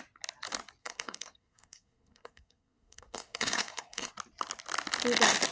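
Plastic blind-bag wrapper crinkling as it is handled and pulled open by hand. Short crackly bursts, a near-quiet pause midway, then denser crinkling in the second half.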